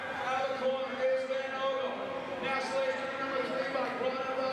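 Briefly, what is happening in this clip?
Race announcer talking without pause over the arena's PA system, calling a BMX race.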